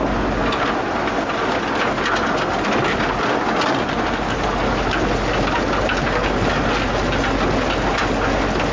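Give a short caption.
1948 Willys Jeep driving on a gravel trail: its four-cylinder engine runs with a low, steady drone under a constant hiss of tyres on gravel and frequent sharp rattles and clicks.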